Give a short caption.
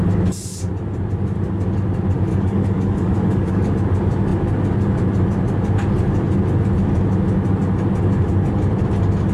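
Steady running noise of a train heard from inside the locomotive cab: a constant low hum over rolling noise.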